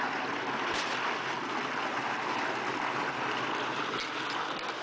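Water from a solar-powered tube well gushing out of a pipe and splashing onto the muddy ground in a steady rush, with a sharp knock about a second in.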